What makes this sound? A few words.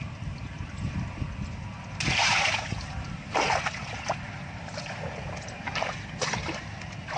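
water splashing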